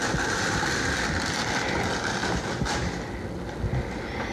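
Soft rustling and crinkling of plastic packaging being handled, dying down after about three seconds.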